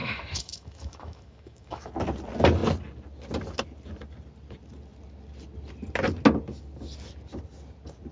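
Handling noise from a plastic headlight assembly and its bubble wrap being moved about: four short knocks and rustles, the loudest near the middle and about two-thirds of the way through.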